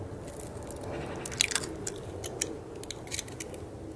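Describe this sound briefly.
A spoon scraping and stirring thick tomato sauce in a terracotta dish, and eggs tapped and cracked open over it, giving scattered sharp clicks and crunches.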